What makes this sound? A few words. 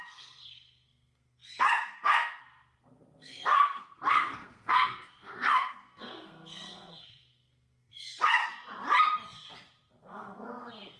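dog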